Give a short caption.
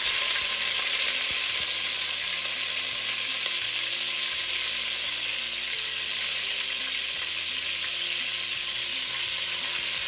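Cubes of beef searing in very hot sunflower oil in a stainless steel pan.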